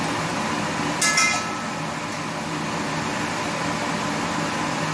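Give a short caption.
Steady mechanical hum of a fan or running kitchen appliance, with a low drone.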